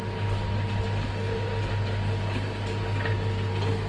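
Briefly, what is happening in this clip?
Metal shaper running under power and taking a cut, with a steady low motor hum.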